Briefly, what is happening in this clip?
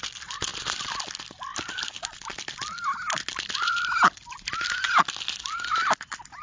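Muscovy ducks feeding from a plastic bowl of dried corn kernels: bills clattering and rattling the kernels, with a steady crunching.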